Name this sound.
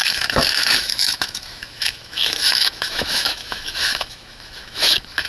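card pack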